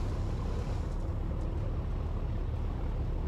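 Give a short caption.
Fishing boat's engine running under way with water rushing in its wake.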